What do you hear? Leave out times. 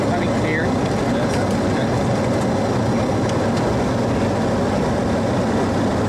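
Steady flight-deck noise of a Boeing 737-300 on final approach: airflow and engine drone with a constant low hum.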